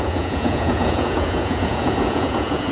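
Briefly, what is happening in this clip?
Amtrak passenger train led by a GE Genesis P42DC diesel locomotive passing through at speed.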